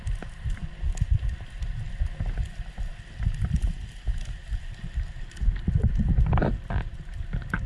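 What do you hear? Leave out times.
Underwater sound picked up through a diving camera's housing.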